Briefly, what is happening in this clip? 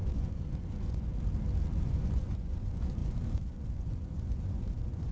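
Steady low roar inside the cabin of an Airbus A320 descending to land: engine and airflow noise.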